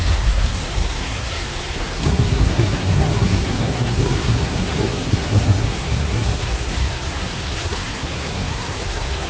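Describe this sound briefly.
Steady rain falling, with a rumble of thunder.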